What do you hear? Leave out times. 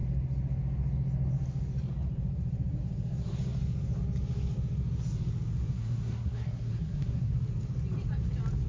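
Steady low rumble of a diesel-hauled passenger train running at speed, heard from inside the coach, with occasional faint clicks from the track.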